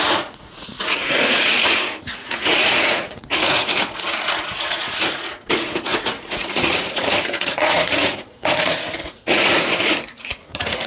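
Plastic LEGO bricks clattering as handfuls are swept and sorted across a hard desktop, in short bursts that start and stop abruptly.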